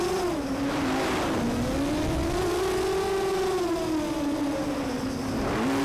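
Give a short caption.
FPV racing quadcopter's brushless motors (Emax 2208 2000KV spinning 6045 props) whining, the pitch rising and falling with throttle.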